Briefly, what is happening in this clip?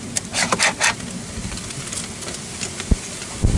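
Handling noises from assembling a DC1100 dust collector: scattered clicks, knocks and rubbing as the filter cartridge, plastic collection bag and fittings are handled.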